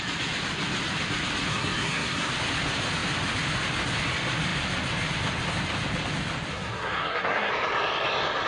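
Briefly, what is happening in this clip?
Baldwin 2-8-0 Consolidation steam locomotive #734 working hard with a freight train, its exhaust a heavy, steady rush with the train rolling behind.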